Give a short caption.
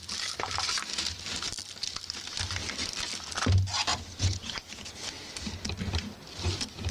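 Stiff broom bristles rustling and crackling under gloved hands as copper wire is threaded through them and pulled tight, with many small irregular clicks and a few louder knocks.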